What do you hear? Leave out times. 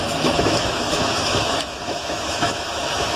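Raw rice frying in hot oil with potato and onion in a pot: a steady sizzle with the scrape of a wooden spoon stirring it through.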